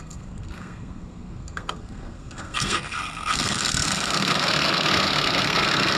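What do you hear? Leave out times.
Light metallic clicks and taps as a washer and nylon lock nut are fitted onto a trailer leaf-spring hanger bolt.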